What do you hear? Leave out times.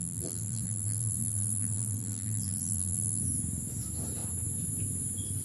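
Outdoor insect chorus: a steady high-pitched drone of two continuous tones, over a low steady hum.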